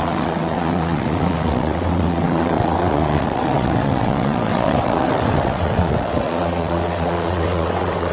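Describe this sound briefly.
Helicopter's turbine engine and rotor running close by as it lifts off and climbs away, a steady low drone with rushing noise.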